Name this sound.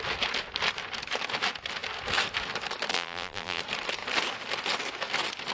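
paper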